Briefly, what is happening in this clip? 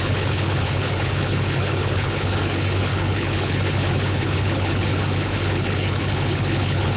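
Duramax 6.6-litre V8 turbodiesel idling steadily, heard up close under the open hood. It is left running so the Allison transmission fluid warms up for a level check.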